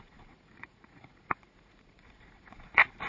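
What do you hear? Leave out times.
Rustling and sharp clicks from a camera worn by a dog, rubbing against its fur as it moves, with short bursts of sniffing as it noses along the ground.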